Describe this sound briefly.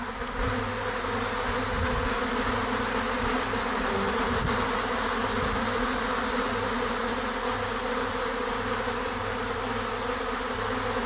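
A swarm of honeybees buzzing in a steady, dense hum.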